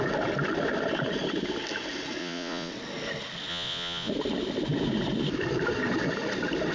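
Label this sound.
scuba bubbles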